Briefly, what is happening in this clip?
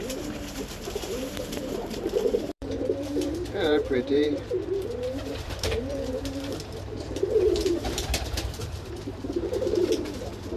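Domestic Birmingham Roller pigeons cooing in a loft, many overlapping, repeated coos from several birds.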